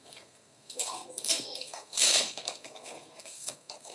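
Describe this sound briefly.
Gift-wrapping paper being folded and creased.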